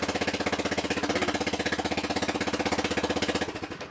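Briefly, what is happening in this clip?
Briggs & Stratton 17.5 HP Intek vertical-shaft engine running with no muffler: loud, fast, even exhaust pulsing.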